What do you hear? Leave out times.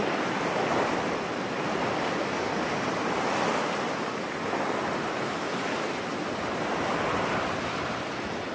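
Sea surf breaking on a sandy beach.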